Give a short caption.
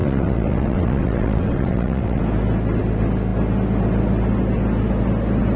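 Van engine running and tyre noise, heard from inside the cab while driving.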